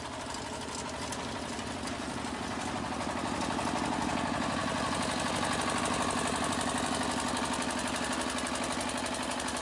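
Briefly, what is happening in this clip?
Forage reaper's diesel engine running steadily with a fast, even beat as the machine cuts green fodder.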